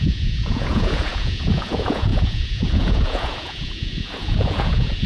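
Feet wading through shallow water, sloshing and splashing with each step.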